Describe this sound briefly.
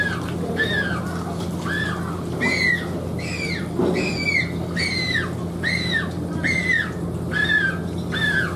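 A newly fledged Humboldt penguin chick calling over and over.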